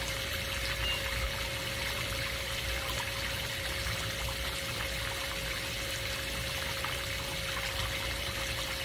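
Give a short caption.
Swimming pool fountain jet splashing steadily into the pool water, with a faint steady tone alongside.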